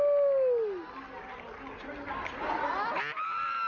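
Theatre audience reacting to a magic trick: a long drawn-out vocal "ooh" that rises, holds and falls away in the first second, crowd chatter, then a high shout that swoops up and holds near the end.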